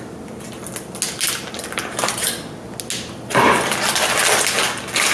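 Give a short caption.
Parchment paper crinkling and rustling as a metal cake pan is handled on a wooden board.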